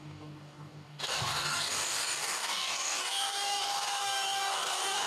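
Cordless drill fitted with a nut driver driving a screw through the RV's aluminum C-channel into the steel frame. After a few faint clicks it starts about a second in and runs steadily, its whine stepping up and down in pitch a few times as the screw bites.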